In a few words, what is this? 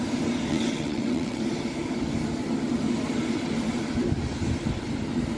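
steam locomotive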